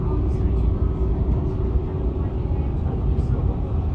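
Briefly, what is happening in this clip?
A passenger train running, heard from inside the carriage: a steady low rumble with a few faint clicks.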